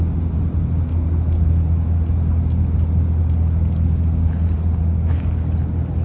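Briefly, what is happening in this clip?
Steady low mechanical hum, like an engine running at a constant speed, with a few faint short scuffs over it.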